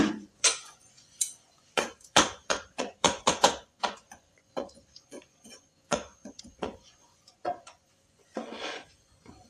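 Irregular clicks and knocks of kitchen utensils, several a second for a couple of seconds, then sparser.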